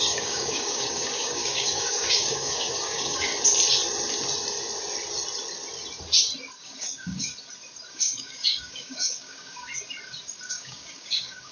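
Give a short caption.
Water dripping and trickling in small, scattered drops.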